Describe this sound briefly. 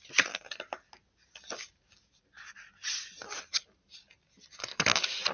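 Pages of a picture book being turned and handled: several papery swishes and rustles, with a few sharp taps.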